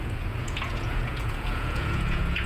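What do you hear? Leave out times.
Egg-coated potato patties (perkedel) deep-frying in hot oil in a wok: a steady sizzle with scattered crackling pops.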